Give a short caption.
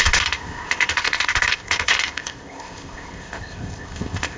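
Power driver fastening small wooden blocks to a plywood strip.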